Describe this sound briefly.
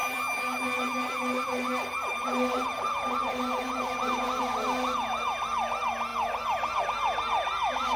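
Fire truck sirens sounding as the trucks pass.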